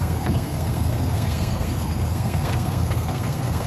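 Water trickling steadily in a bait shop's minnow tank, over a steady low hum.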